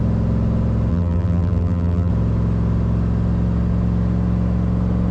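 Steady engine and road drone inside the cab of a 1991 pickup truck cruising at an even speed while towing a loaded trailer.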